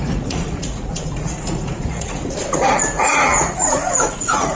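Dachshund puppy whimpering and yelping in a cluster of high squeaks that starts about two and a half seconds in and lasts about two seconds. Before it, faint clicks come from the puppy eating out of a steel bowl.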